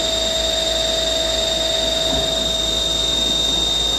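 CNC milling machine taking a finish facing pass in 6061 aluminum under flood coolant: a steady high whine with a lower steady tone over a low hum.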